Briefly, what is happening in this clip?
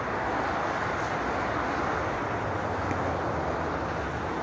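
Continuous motorway traffic: an unbroken rush of tyre and engine noise from cars, vans and lorries passing at speed in both directions, swelling and easing as vehicles go by.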